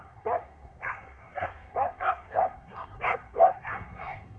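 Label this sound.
dog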